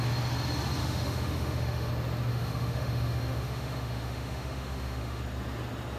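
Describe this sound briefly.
Long Island Rail Road diesel locomotive hauling a short inspection train past at a station.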